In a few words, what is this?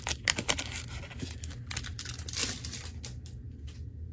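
foil wrapper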